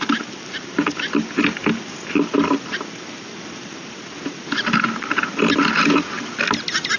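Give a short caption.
Irregular taps and knocks, some single and some in quick clusters, from birds pecking and hopping through seed on a wooden feeder platform right beside the camera.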